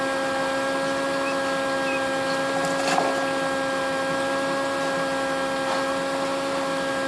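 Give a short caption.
Small egg incubator's fan running with a steady hum.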